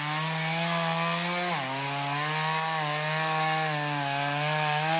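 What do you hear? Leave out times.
Gas chainsaw cutting into a tree trunk, the engine held at high revs under load, its pitch sagging and recovering as the chain bites.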